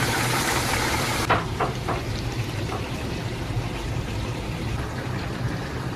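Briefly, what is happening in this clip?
Hissing of cooking in a large pot, like oil frying and liquid being poured, in a series of short cuts that start and stop abruptly, over a steady low hum.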